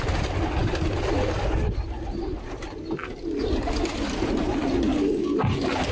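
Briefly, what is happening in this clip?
A flock of domestic pigeons cooing, many low coos overlapping into a continuous chorus.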